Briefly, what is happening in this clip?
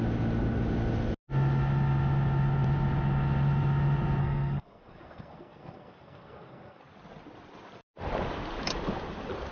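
Small outboard motor running steadily as the dinghy moves over the water, heard in short clips broken by sudden cuts.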